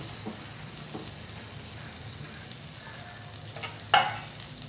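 Butter sizzling steadily in a hot nonstick pan around a bread pizza slice that is frying in it, with a short knock about four seconds in.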